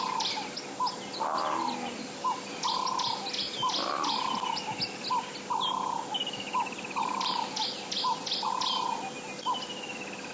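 Birds calling in the bush: a short mid-pitched note repeated about once a second, with bursts of quick high chirps over it. Two brief, lower, rougher calls come in about one and three and a half seconds in.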